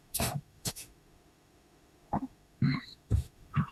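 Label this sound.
breathing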